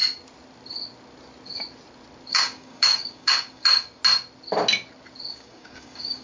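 Scrap brass rod tapping on the steel scroll of a three-jaw lathe chuck, working the scroll loose from the chuck body. One tap comes early, then a quick run of about five sharp metallic taps roughly half a second apart, ending in a duller, heavier knock.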